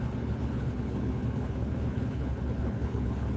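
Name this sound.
race car engine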